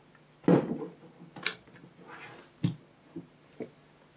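Ricoh GR's back plate being unclipped and lifted off the camera body: one sharp click under a second in, then a few fainter clicks and taps as the parts are handled.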